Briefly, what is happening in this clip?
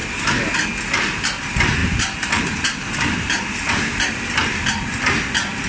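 CNC steel wire straightening and cutting machine running.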